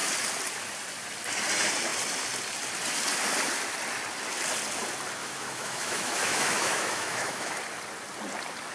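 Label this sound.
sea waves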